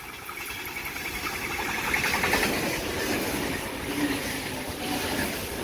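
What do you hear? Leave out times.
Stainless-steel double-deck Sydney Trains electric train running through the platform.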